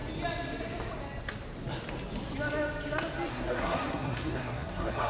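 Indistinct voices talking in the background, with a few sharp knocks mixed in.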